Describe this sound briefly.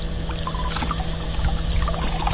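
Lake water trickling and dripping off a large fish and a man's arms as the fish is lifted out of the water, with scattered small splashes, over a steady high insect drone.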